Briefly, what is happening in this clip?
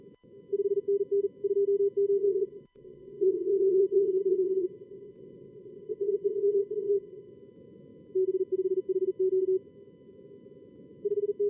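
Morse code (CW) from a contest logger's practice simulator.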